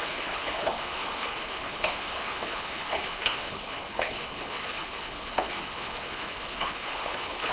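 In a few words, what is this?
frying pan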